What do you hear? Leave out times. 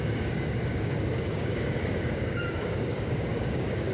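An electric-hauled container freight train passing close by.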